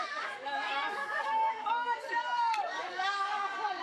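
A group of women's voices overlapping in lively chatter and calling out, with some longer drawn-out voiced notes around the middle.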